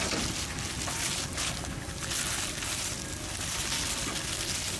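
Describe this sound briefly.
Wood fire crackling and hissing under a metal grill grate, with cow's feet sizzling as they singe over the flames.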